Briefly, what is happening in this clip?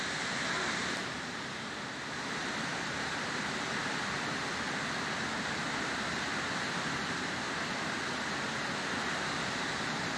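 Floodwater torrent of a swollen river rushing over rocks and under a footbridge: a loud, steady rush of water.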